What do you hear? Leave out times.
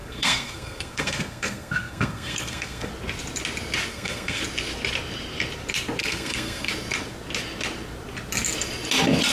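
Irregular small clicks and taps of hand tools, wires and a plastic electrical receptacle being handled while wiring an outlet.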